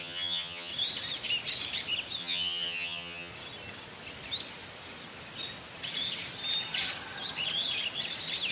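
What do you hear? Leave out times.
Birds chirping.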